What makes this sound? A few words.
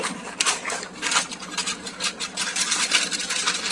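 foil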